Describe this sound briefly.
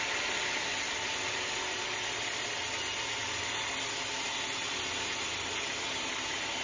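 Band sawmill running steadily with a mechanical drone.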